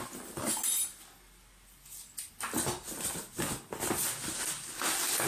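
Cardboard shipping box being handled and shaken, with knocks and rustling as small parts shift inside it. There is a sharp knock at the start and another about a second in, then a short quiet spell before the rummaging resumes.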